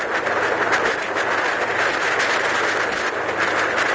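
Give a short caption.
Steady road and wind noise from a vehicle driving at highway speed, with a faint low engine hum underneath and scattered small clicks.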